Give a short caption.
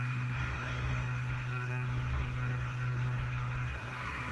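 Paramotor engine and propeller droning steadily in flight, its level dipping briefly a couple of times.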